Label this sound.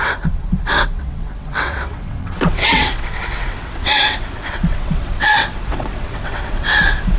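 gasping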